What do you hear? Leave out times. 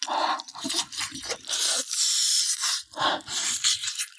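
Eating sounds: biting, chewing and gnawing soft braised pork trotters, in irregular bursts.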